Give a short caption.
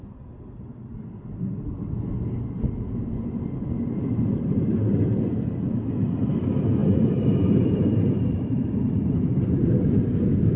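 NS yellow-and-blue double-deck train pulling in along the platform: a low rumble of wheels on rails grows from faint to loud as the train draws close and runs past.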